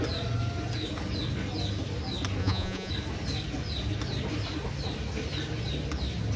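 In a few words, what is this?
bird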